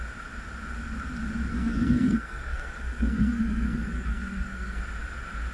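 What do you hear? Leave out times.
Wind buffeting the camera's microphone: a steady low rumble, with a droning hum that swells and fades a few times.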